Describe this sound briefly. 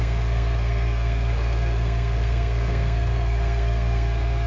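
A steady low hum runs throughout.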